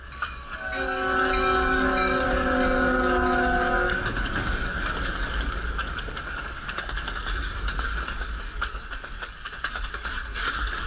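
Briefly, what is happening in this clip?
Train horn sounds at a grade crossing.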